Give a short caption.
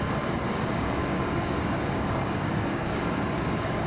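Running noise of a Meitetsu 3100 series electric train, heard in motor car Mo 3212 while it runs along the line: a steady, loud rumble of wheels on rail with a thin, steady whine that comes and goes.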